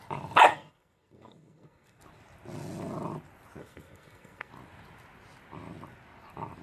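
Two puppies, a Lycan Shepherd and a Renascence Bulldogge, gnawing on frozen whole tilapia, with a short growl about two and a half seconds in as one guards its fish. A sharp, loud noise stands out just under half a second in.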